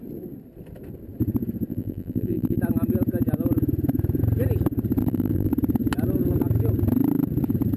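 Dirt bike engine riding a muddy single-track rut. It is fairly quiet at first, then gets much louder about one and a half seconds in as the throttle opens, and keeps running hard with a fast, even firing beat.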